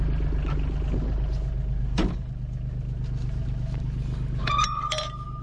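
Utility vehicle's diesel engine idling steadily, likely a John Deere Gator XUV 855D. A single sharp click comes about one and a half seconds in. Near the end, metal clanks and a brief ringing tone come from a galvanised steel field gate being handled and swung open.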